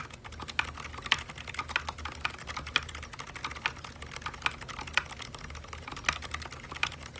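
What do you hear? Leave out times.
Typing on a Sidewinder custom mechanical keyboard in HHKB layout, fitted with Zilent V2 silent tactile switches.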